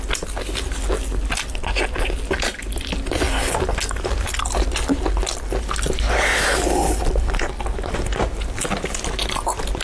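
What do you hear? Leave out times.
Close-miked chewing and biting of a braised pork knuckle, with many wet clicking and smacking mouth sounds.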